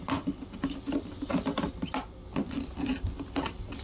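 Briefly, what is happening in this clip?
Irregular light clicks and taps of hard plastic parts being handled and pressed into place on a water purifier's plastic lid.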